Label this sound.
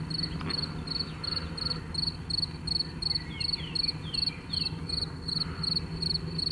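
insect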